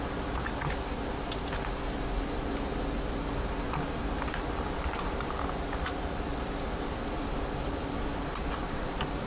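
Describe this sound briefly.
Computer keyboard being typed on: single keystrokes at uneven intervals with a few quick clusters of taps, over a faint steady hum.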